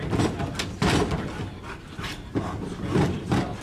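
A run of irregular knocks and thumps, a few each second.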